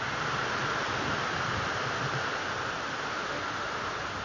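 Steady rushing noise of water, an even hiss without any pitch.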